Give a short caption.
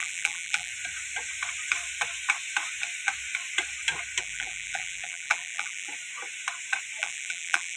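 Chopped tomatoes sizzling in hot oil in a frying pan while being stir-fried with chopsticks. Steady frying hiss, with frequent irregular taps and scrapes of the chopsticks against the pan.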